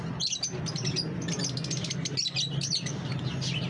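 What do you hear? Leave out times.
A flock of caged peach-faced lovebirds chirping.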